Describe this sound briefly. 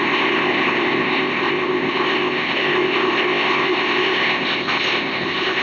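Heavy rain on a car's windscreen and roof, heard from inside the moving car.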